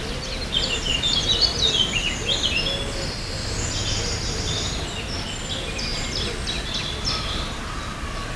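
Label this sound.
songbird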